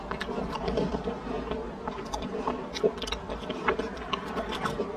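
Close-miked chewing of soft taro paste and mochi, heard as many short, irregular wet mouth clicks.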